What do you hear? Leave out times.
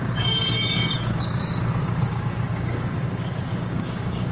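Steady drone of an Ashok Leyland goods truck's diesel engine with road noise under it, as heard while driving.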